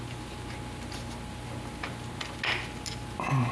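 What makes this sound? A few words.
hand tools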